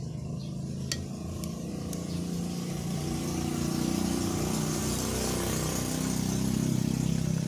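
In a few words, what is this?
vehicle engine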